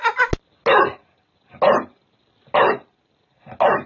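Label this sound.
dog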